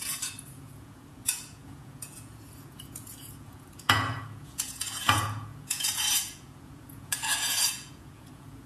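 A metal knife scraping and knocking against a plate as pieces of set jelly are cut and pushed off it, in several separate short strokes with pauses between.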